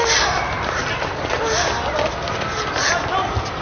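A group of people jogging: running footsteps with indistinct voices chattering over them.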